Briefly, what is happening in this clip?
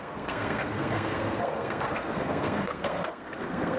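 Skateboard wheels rolling over concrete, with frequent sharp clacks of boards and trucks striking the ground.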